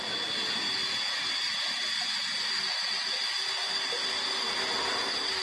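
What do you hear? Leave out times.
Cordless drill driving a screw into a wooden post, running without a break at a steady pitch with a high whine.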